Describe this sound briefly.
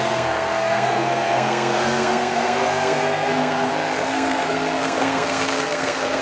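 V-8 engine of a Minneapolis-Moline pulling tractor at full throttle, hauling a weight-transfer sled.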